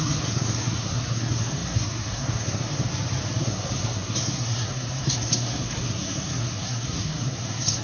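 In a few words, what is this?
rumble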